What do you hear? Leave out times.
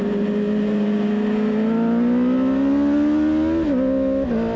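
Honda CBR650R inline-four engine heard from on the bike with wind rush.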